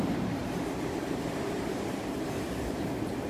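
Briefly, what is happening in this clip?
Older MBTA Red Line subway car running, heard from inside the car: a loud, steady rumble of wheels on rail.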